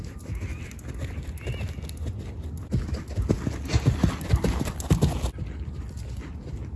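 Horse's hooves clip-clopping in a run of uneven knocks, loudest a few seconds in, then the sound drops away suddenly.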